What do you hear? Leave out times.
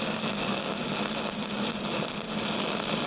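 A steady crackling hiss, strongest in the high range, with a faint low hum under it.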